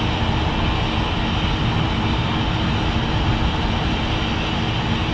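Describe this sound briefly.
Steady hum of idling emergency-vehicle engines.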